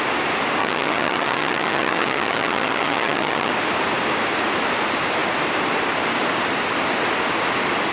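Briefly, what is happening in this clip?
Creek water pouring down a rocky cascade over stone ledges: a steady, unbroken rush of falling water.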